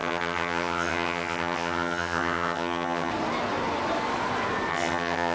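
Busy indoor hall background: a steady rushing noise with faint, faraway voices and chatter mixed in.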